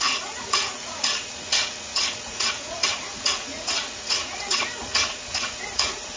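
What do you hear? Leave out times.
Hand tools clinking and knocking on metal.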